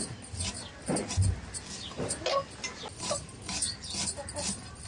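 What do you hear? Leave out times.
Small red onions being peeled and trimmed by hand against a floor-mounted curved blade: a run of short irregular clicks and crackles from the dry skins and the blade. Over it come a few short animal calls and some low thuds.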